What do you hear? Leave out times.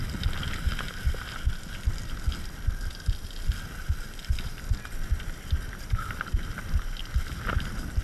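Lapierre mountain bike being ridden, heard through an action camera mounted on its frame.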